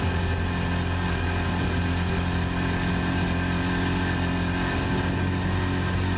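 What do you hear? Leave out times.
Polaris RZR 170's single-cylinder four-stroke engine running loud and steady at an even speed while the vehicle drives along.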